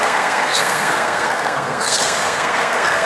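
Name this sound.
model train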